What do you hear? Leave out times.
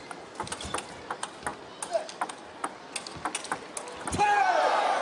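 Table tennis rally.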